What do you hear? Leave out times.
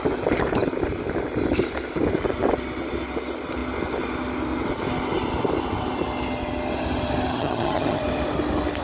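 Hidromek crawler excavators' diesel engines running steadily under working load as they dig and swing, a continuous hum with scattered brief knocks.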